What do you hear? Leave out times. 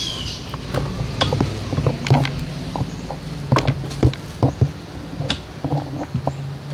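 Scattered clicks and knocks from a handheld phone being swung about and parts being handled, over a steady low hum.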